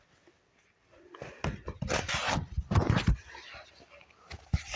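Handling noise close to the microphone: rustling and knocks as a book and the recording phone are moved about, in a cluster from about a second and a half to three and a half seconds in and again briefly near the end.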